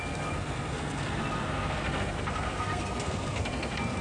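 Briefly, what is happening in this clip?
Bucket wheel excavator working: a loud, steady rumble of the machinery with scattered clanks and rattles, and a faint high squeal that comes and goes.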